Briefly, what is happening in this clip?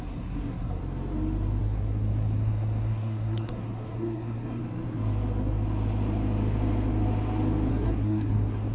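1993 SAAB 900 Turbo S's 2.0-litre 16-valve turbocharged four-cylinder engine, heard inside the cabin while driving.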